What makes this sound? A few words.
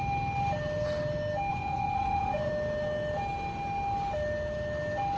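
level crossing alarm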